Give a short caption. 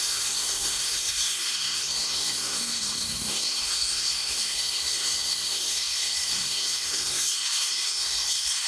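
Angle grinders grinding a flux-core weld on steel, one fitted with a 3M Cubitron II 982C fiber disc and one with a Type 27 ceramic grinding wheel: a loud, steady motor whine under load with the hiss of abrasive on metal, its pitch wavering as the pressure changes.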